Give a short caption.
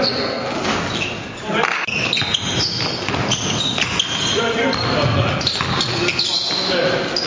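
A basketball bouncing repeatedly on a gym floor during live play, with sneakers squeaking and players' voices calling out in the hall.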